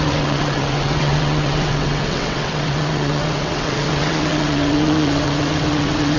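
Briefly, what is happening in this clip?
A steady low hum, made of a few held tones, over a constant hiss.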